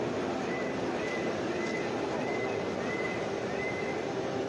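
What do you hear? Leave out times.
Steady crowd hubbub and hall din in a large, busy exhibition hall, with no clear words.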